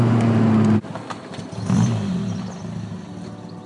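Peugeot 205 GTI's four-cylinder petrol engine heard from inside the cabin, a loud steady note while driving, cut off abruptly about a second in. Then the engine is heard more quietly: it revs up briefly around two seconds in and fades away.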